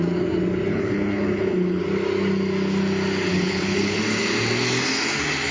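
A pulling tractor rated at about 4000 horsepower running hard under load as it pulls the sled. A high whine rises over the engine's steady note near the end.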